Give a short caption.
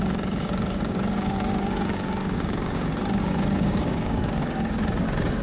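Motorcycle engine running steadily, its pitch wavering slightly.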